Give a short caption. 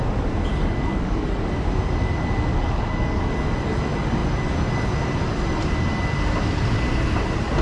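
Steady city and shopping-centre ambience, mostly a low rumble of traffic and building noise with no distinct events. A faint, constant high whine runs through it.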